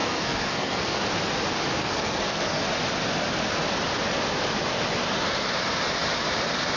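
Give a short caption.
Creek floodwater rushing and churning through trees, over a path and past fence posts, a steady dense rush of turbulent water.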